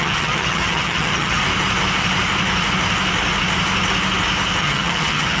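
Ford 6.0L Power Stroke V8 diesel in a 2005 F-350 running steadily at idle. It runs rough because several cylinders are not firing, which the mechanics trace to injector and FICM wiring faults.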